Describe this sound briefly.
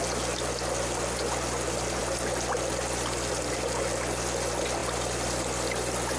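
Steady trickle of water in a turtle tank, with a low steady hum underneath.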